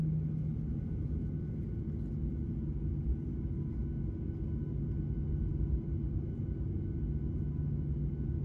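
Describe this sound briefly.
Boeing 737-800's CFM56 jet engines at taxi power, heard inside the cabin as a steady hum with a strong low drone.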